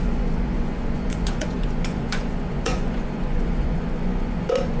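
Light taps and clicks of tin cans knocking against each other and the rim of a disposable aluminium foil pan as thick condensed soup is tipped out, the loudest a ringing metal tap near the end, over a steady low hum.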